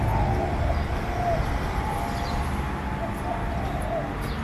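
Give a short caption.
Street ambience: a steady low rumble of distant traffic, with a dove cooing in short phrases several times.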